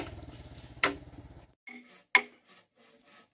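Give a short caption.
Irregular sharp blows on wood, as in chopping or hammering timber.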